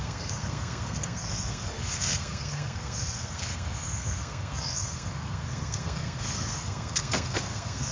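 A small bird calls over and over, a short high thin note that dips and rises again roughly once a second. Under it runs a steady low rumble, with a few brief rustles.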